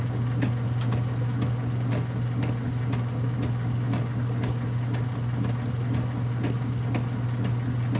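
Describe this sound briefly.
Kenmore 80 Series direct-drive top-loading washing machine in rinse agitation: a steady motor hum with water sloshing and splashing as the agitator churns a load of towels.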